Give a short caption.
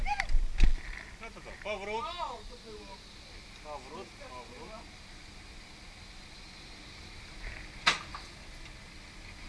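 Semi-automatic carbine fired in single, deliberate shots in an indoor range.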